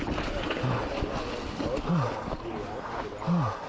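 A mountain biker's voiced exhales: two falling, groan-like sighs, about two and three and a half seconds in. Under them are wind rumble on the camera microphone and a few sharp rattles of the bike on the trail early on.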